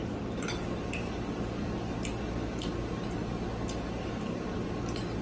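Close-miked eating: a person quietly chewing fried pork chop, with a dozen or so small wet clicks and ticks at irregular intervals.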